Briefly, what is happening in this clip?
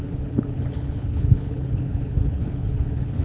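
An engine running steadily, an even low hum, with faint intermittent scrapes and clicks of a knife working the hide off a beef carcass.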